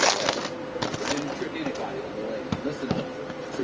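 A foil trading-card pack wrapper crinkles loudly for the first half-second or so. Then comes quieter, irregular rustling and light clicking as a stack of football trading cards is slid and flipped through by hand.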